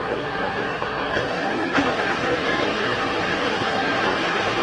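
TOS FA5V vertical milling machine running its table in rapid cross traverse, a steady mechanical running noise with faint steady tones. A single click comes about two seconds in.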